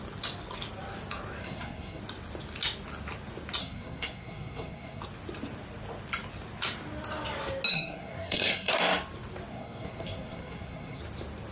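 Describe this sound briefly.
A spoon clinking against a ceramic soup bowl, several strikes ringing briefly, among close-miked chewing and eating noises of meatball soup.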